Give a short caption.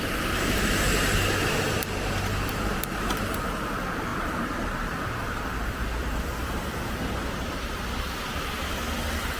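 Road and traffic noise heard from a moving bicycle.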